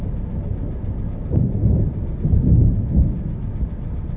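Thunder rumbling, a deep steady roll that swells loudest from about a second and a half to three seconds in.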